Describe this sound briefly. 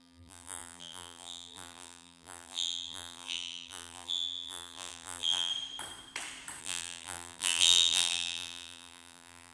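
Two table tennis rallies: the ball clicks sharply back and forth off the paddles and table in quick succession.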